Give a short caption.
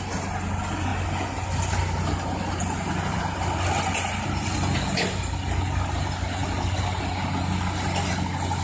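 Isuzu ten-wheel dump truck's diesel engine running steadily while the tipper body comes down and the truck moves off.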